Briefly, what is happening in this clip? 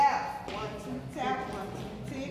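Indistinct voices talking in a large hall, with light taps and thumps of shoes on the hard floor.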